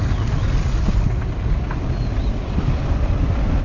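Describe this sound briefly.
Steady road and wind noise of a Wagon R Stingray on the move, heard from inside the cabin.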